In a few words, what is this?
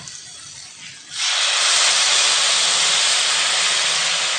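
sizzling pan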